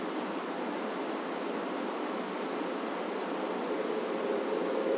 Walking Holme Tunnel reply
There was a reply!
Holme, Kirklees, UK